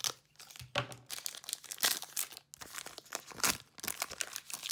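Wrapper of a 2017 Panini Classics football card hobby pack being torn open and crinkled by hand: a run of irregular crackles and rips.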